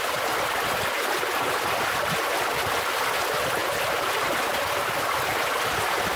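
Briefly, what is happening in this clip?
Steady, unbroken rushing noise of outdoor ambience, with faint low rumbles flickering now and then.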